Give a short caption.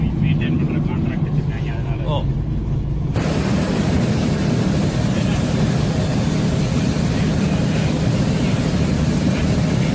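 Steady drone of a light aircraft's piston engine and propeller, heard inside the cockpit in flight.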